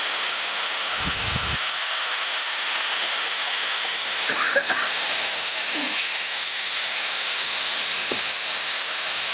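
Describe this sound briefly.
A metal ladle knocking and scraping against a wok in sharp separate clicks.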